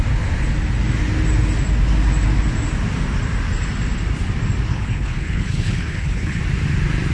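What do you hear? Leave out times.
Road traffic rumble.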